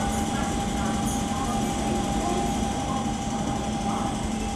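Steady mechanical hum with a constant thin whine, level throughout, with faint voices in the background.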